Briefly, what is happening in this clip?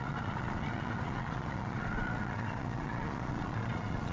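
Wild turkeys calling continuously and steadily, a run of bird calls that the uploader wonders may be turkeys fighting.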